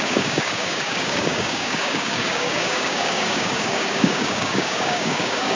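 Outdoor crowd ambience: faint voices of passers-by over a steady hiss.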